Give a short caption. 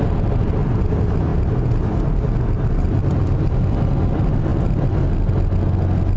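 Car driving on an asphalt road, heard from inside the cabin: a steady low rumble of engine, tyres and wind.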